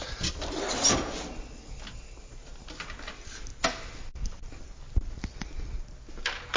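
Irregular knocks, clicks and rustling from a person walking about and handling tools and the hand-held camera, with several sharp knocks scattered through.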